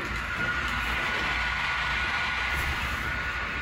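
Small DGLK bladeless neck fan running on the second of its three speeds: a faint, steady rush of air with a thin high motor whine.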